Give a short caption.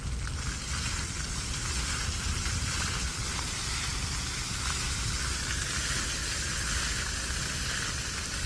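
Park fountain's jets spraying and splashing into the pool: a steady hiss of falling water with a low rumble underneath.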